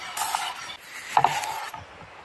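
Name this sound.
knife chopping, frying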